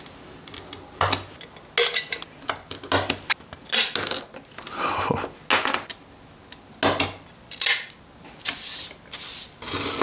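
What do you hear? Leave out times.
Stained glass being cut and handled: an irregular run of sharp clicks, snaps and clinks as glass pieces are broken off with pliers and set down on the board.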